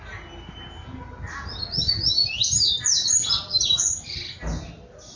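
Caged double-collared seedeater (coleiro) singing a loud, fast run of high notes in the tui-tui style for about three seconds, followed by softer chirps. A short low thump comes near the end.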